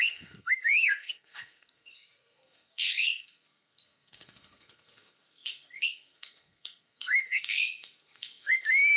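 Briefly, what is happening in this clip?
Asian pied starling (jalak suren) singing.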